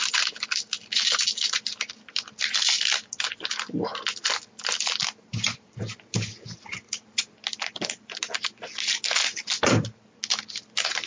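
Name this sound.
card pack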